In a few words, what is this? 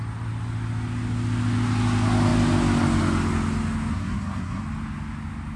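car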